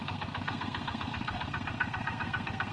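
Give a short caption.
Single-cylinder diesel engine of a hand-crank-started two-wheel walking tractor running steadily, with an even, rapid knock from its firing strokes.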